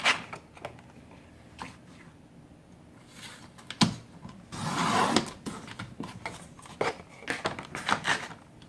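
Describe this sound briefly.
Fiskars paper trimmer cutting glitter paper.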